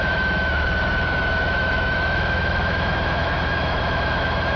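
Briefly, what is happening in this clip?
Detroit DD13 inline-six diesel engine running steadily on a test stand, with a steady high-pitched whine over the low engine note.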